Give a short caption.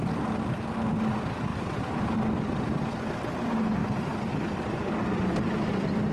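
Vintage Fordson tractor engines running steadily while pulling ploughs.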